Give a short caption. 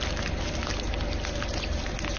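Car tyre rolling slowly over plastic bowls of water beads, crushing them: scattered sharp crackles and pops of plastic and gel beads over a steady low rumble.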